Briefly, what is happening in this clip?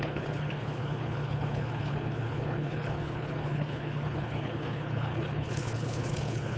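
Kubota SVL90 tracked skid steer's diesel engine running steadily under load, with a few light knocks and clicks now and then.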